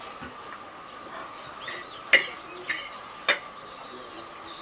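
Forks clinking and scraping against plates as two people eat noodles fast, with three sharp clinks about half a second apart in the middle.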